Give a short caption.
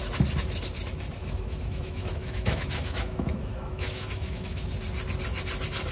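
A bristle shoe brush scrubbing quickly back and forth over the leather upper of a dress shoe, a steady fast rubbing, broken by a few sharp knocks.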